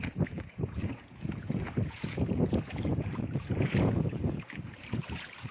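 Wind buffeting the microphone in irregular gusts, with water slapping and knocking against the hull of a small wooden outrigger boat.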